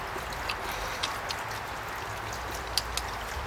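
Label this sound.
screwdriver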